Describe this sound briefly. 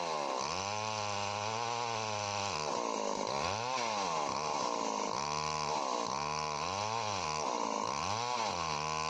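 Two-stroke gasoline chainsaw cutting through a log.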